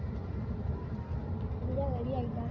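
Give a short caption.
Steady low rumble of a moving bus heard from inside the passenger cabin, with people's voices talking over it.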